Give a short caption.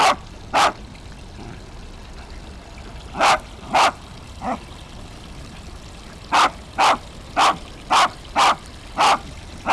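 A dog barking repeatedly in bouts: a quick run of about seven barks, a short pause, two more.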